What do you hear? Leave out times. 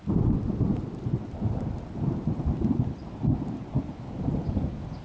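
Thunderstorm.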